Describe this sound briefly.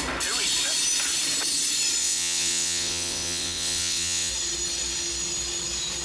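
Norfolk Southern freight train rolling past and moving away, its wheels squealing steadily over a low rumble that slowly fades.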